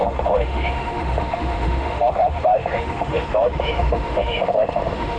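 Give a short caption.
Marine VHF radio speaker.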